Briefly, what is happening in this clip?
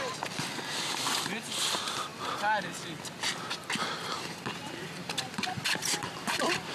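Pickup basketball game on an outdoor asphalt court: scattered thuds of the ball bouncing and sneaker footsteps running, with players' voices and shouts coming and going.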